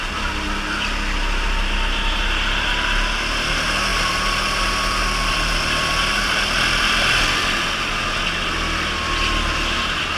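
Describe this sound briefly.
Electric go-kart's motor whining as it laps, its pitch dipping through the corners and climbing again on the straights, over a steady hiss of tyre and air noise.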